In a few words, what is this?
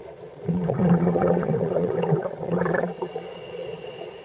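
scuba regulator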